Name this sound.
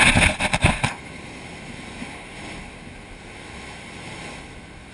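camera handling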